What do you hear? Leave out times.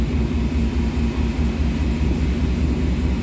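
Star Ferry's engine running steadily under way, a constant deep hum with a steady low tone, heard from the open deck.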